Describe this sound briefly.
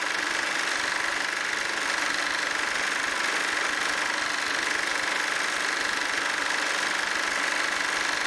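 Bauer B 8 B 35 mm cinema projector running steadily, film passing through its sprocket and intermittent mechanism.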